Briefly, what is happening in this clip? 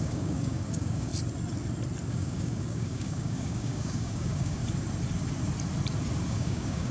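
Steady low rumbling background noise with a few faint clicks.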